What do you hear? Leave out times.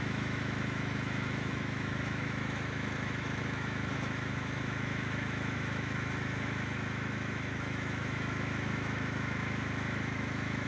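Small vehicle engine running steadily at an even pace.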